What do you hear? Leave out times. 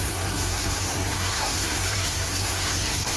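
Beef pieces sizzling and bubbling in their juices in a non-stick wok over a high flame, a steady hiss as the leftover water cooks off. A spatula stirring them gives a few light taps and scrapes.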